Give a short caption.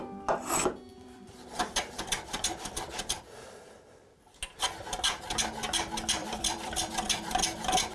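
Spokeshave cutting along the edge of a curved wooden blank in quick repeated strokes, shearing off curled shavings.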